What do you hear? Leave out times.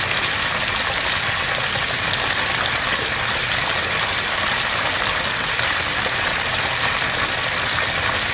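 Bathtub faucet running, a steady stream of water with an even rushing hiss that holds unchanged throughout.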